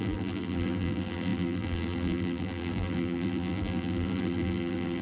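Yamaha FZ1's inline-four engine idling steadily with the stock muffler removed, running straight out of the open header pipe with its catalytic converter freshly gutted, to blow any loose cat material out of the pipe.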